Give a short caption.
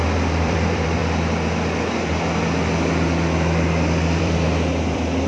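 Diesel engine of a JCB JS200 crawler excavator running steadily while the machine travels on its tracks.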